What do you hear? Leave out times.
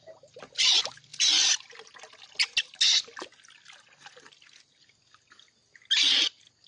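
Water splashing in a tub as a baby monkey is washed by hand.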